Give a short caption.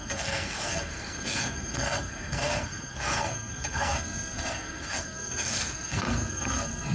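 Silicone spatula scraping and stirring dry salt around a non-stick frying pan as the salt is dry-roasted.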